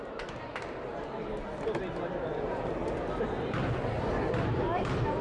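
Basketball crowd in a gymnasium: many voices chattering and calling out at once, growing steadily louder, with a few sharp knocks scattered through it.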